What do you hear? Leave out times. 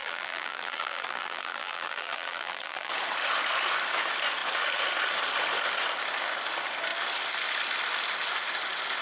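Steady rush of flowing stream water.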